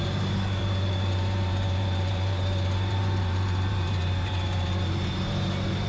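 Tractor diesel engine running steadily under load while pulling a harrow, heard from inside the cab. It makes a constant low drone with a faint high whine over it.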